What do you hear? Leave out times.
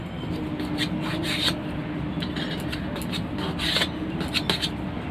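Hands working soft dough on a brass plate, dividing it into portions: soft rubbing and scraping with light clicks of bangles against the plate.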